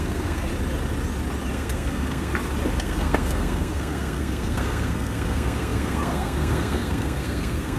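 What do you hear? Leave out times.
Safari game-drive vehicle's engine running with a steady low rumble.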